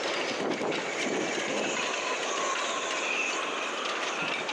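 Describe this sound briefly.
Strong storm wind blowing.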